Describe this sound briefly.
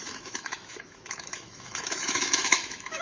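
The paper wrapper of a stick of butter being peeled open and crinkled by hand, a busy crackle of small rustles and clicks.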